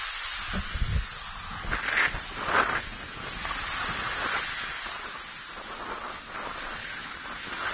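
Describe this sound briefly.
Snowboard sliding and carving over packed snow: a continuous hiss of the board on the snow, with louder scraping surges as the edges dig in on turns.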